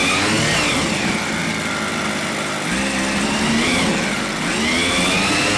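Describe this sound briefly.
Small two-stroke weedeater engine powering a homemade outboard propeller in a barrel of water, revved up and down repeatedly.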